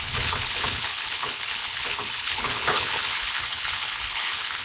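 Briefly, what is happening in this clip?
Fried rice sizzling in a hot pan while it is stirred and tossed with a metal spatula.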